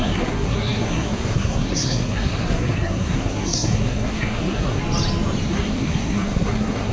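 Birds calling in the background: three short high chirps, about a second and a half apart, with fainter calls between them, over a steady low hum of outdoor noise.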